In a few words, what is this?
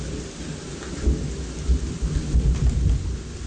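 thunder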